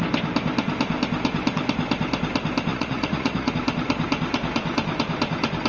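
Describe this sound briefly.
Caterpillar excavator's diesel engine running with a fast, even pulsing beat.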